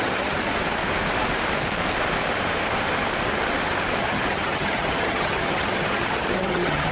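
Steady hiss of room noise, with two small sharp clicks, about two and five seconds in, as small plastic toy bricks are handled.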